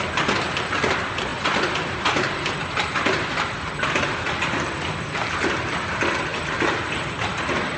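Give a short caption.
A crash-lock-bottom folder gluer running, with cardboard box blanks feeding through its folding belts. It makes a continuous dense clatter of rapid clicks and rattles over a faint, steady high whine.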